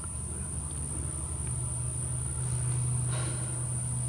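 A steady, high-pitched drone of insects in the field and woods, over a louder low rumble that swells slightly after the first second.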